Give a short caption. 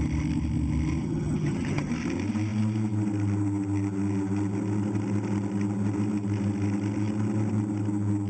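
A DJI Flame Wheel F550 hexacopter's six brushless motors and propellers, heard from a camera mounted on the frame.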